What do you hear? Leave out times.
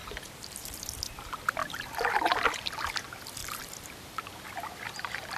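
Canoe paddle strokes in calm lake water.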